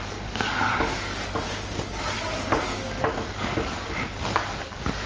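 A cloth wiping a whiteboard clean: repeated rubbing strokes with a few short squeaks, after a single tap at the very start.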